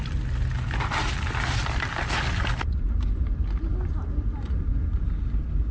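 Live crabs crawling over one another in a plastic bucket, a dense crackling rustle of shells and legs that lasts about two seconds. It then breaks off at a cut to a low steady rumble with a few faint clicks.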